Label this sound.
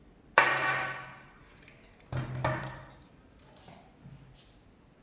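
gas stove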